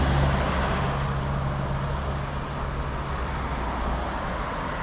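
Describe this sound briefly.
Cars driving past: steady engine and tyre noise.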